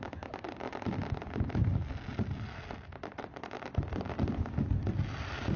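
Aerial fireworks going off in a dense barrage: rapid, overlapping sharp cracks and bangs with crackling, over a low rumble, thinning briefly around the middle.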